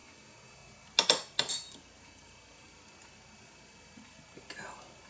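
Three quick, sharp clinks of small hard objects knocking together, about one to two seconds in, followed near the end by a fainter, softer rustle.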